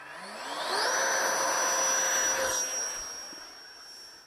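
64mm FMS 11-blade electric ducted fan, driven by a Turnigy 2815 3500kV brushless motor, whining at high speed. The whine rises in pitch over the first second, holds steady and high, steps slightly lower about two and a half seconds in, and then fades.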